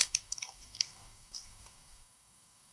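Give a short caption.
Sharp clicks and light taps of small tools and parts being handled on a workbench, in irregular clusters.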